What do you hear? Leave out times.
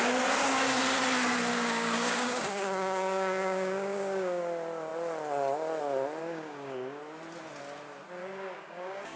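Rally car engines under hard throttle on a gravel stage, revving up through the gears and dropping at each shift, with gravel noise from the tyres.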